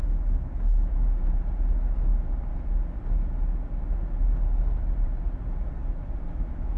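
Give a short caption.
Steady road and tyre rumble inside a moving car's cabin, deep and even, with the air-conditioning fan's hiss running underneath.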